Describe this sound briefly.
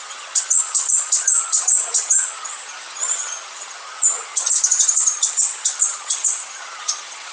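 Fire-breasted flowerpecker singing: thin, very high-pitched notes, many in quick runs of ticks, coming in several bouts. Under it, a fainter, lower bird call repeats steadily.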